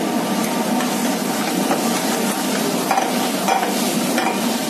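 Pieces frying in a thick masala in a kadhai on a gas burner, sizzling steadily as they are stirred and tossed, with the metal ladle clinking against the pan a few times.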